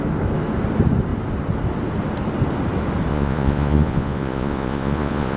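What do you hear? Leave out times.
Jet airliner engines of landing aircraft.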